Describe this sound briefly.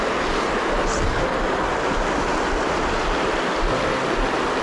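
Shallow mountain stream rushing over rocks: a steady, even rush of water.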